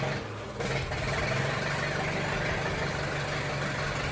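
A 1937 Caterpillar Twenty-Two crawler tractor's four-cylinder engine, hand-crank started: it catches about a second in and then runs steadily.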